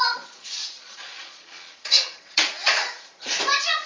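Young children's voices: a high child's cry right at the start, then short breathy vocal bursts and a few sharp knocks.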